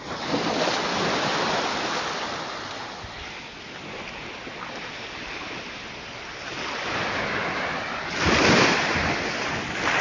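Small sea waves lapping and washing onto a sandy beach, with wind buffeting the microphone. The wash swells and fades, with a louder surge about eight and a half seconds in.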